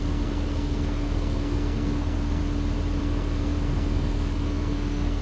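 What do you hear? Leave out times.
Compressed-natural-gas city bus heard from inside the cabin.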